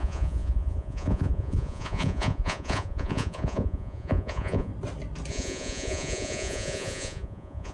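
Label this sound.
paint mixer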